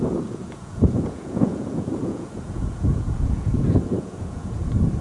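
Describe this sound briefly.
Wind buffeting the microphone in uneven gusts of low rumble.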